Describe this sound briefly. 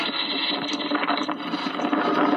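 GATX-leased diesel locomotives leading a freight train, their engines running with a steady low hum as the train approaches slowly.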